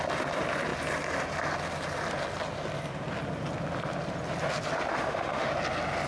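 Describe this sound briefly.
Off-road Jeep's engine running steadily under load as it crawls up a steep rock slope, with scattered short clicks and crackles from the tyres on rock.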